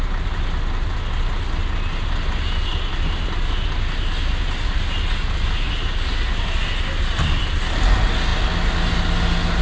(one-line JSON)
{"title": "haan, zum alten güterbahnhof, div. fahrzeuge", "description": "aufnahme nachmittags im frühjahr 07\nsoundmap nrw:\nsocial ambiences, topographic fieldrecordings", "latitude": "51.19", "longitude": "7.00", "altitude": "135", "timezone": "GMT+1"}